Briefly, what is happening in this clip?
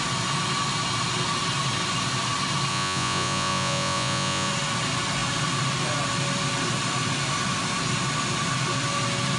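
30 W air-cooled CO2 laser cutter running while it cuts an acrylic sheet: a steady whirr of fans and air with a low hum. A fainter, higher tone comes and goes a few times.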